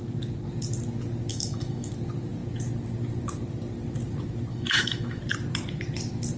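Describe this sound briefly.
A puppy gnawing on a hard bully stick: irregular small crunches and clicks of teeth on the chew.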